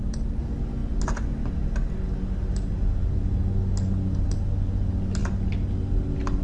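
Computer mouse and keyboard clicks while working in 3D software: about ten sharp clicks, scattered irregularly and some in quick pairs. A faint steady low hum lies under them.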